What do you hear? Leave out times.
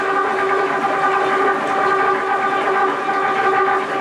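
12-volt electric oil-change pump running with a steady whine as it sucks warm oil out of a Volvo Penta D2-40 marine diesel through a hose.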